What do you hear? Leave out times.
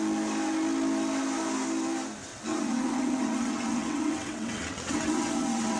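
Shay steam locomotive's whistle blowing three long blasts, several notes sounding together, as the train rolls past with a steady hiss.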